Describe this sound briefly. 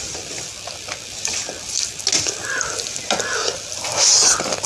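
Fingers mixing rice and curry on a stainless steel plate: soft wet squishing with scattered light clicks against the metal.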